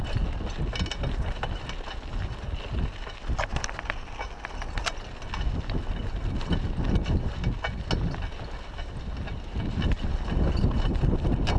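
A Raleigh Ascent bicycle rolling over a rough dirt road, with wind buffeting a chest-mounted action camera's microphone as a steady low rumble. Scattered clicks and rattles come from the bike over the uneven surface, most of them in the middle stretch.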